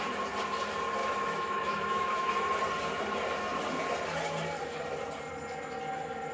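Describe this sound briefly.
Electric propeller thrusters running submerged in a bathtub.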